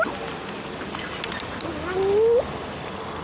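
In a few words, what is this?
cat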